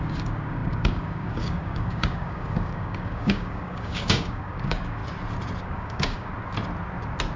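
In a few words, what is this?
fluting pliers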